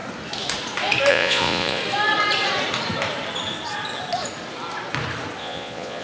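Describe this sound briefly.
Voices and shouts in a gymnasium with a basketball bouncing on the hardwood court during a free-throw break.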